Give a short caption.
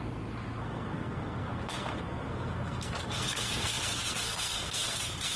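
A wire shopping cart rattling, its wheels rolling over asphalt, as it is tugged back and forth, with a couple of sharp clanks.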